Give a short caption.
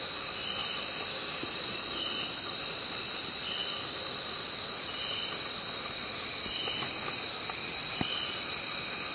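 Night insect chorus: a steady high-pitched cricket trill.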